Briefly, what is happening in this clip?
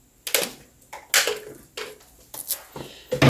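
A tarot deck being handled and shuffled by hand.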